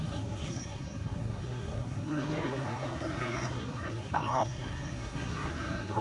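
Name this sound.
traffic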